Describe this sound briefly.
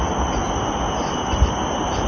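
Steady chorus of forest insects, shrilling at several high pitches without a break, over a low even rustle.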